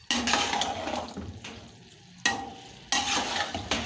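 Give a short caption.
A perforated metal spoon stirring and scraping through wet, steaming rice in a large metal pot. There are about five strokes, each starting sharply and fading away.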